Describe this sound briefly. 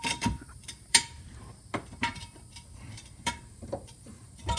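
Steel jack stand being handled and shifted on asphalt.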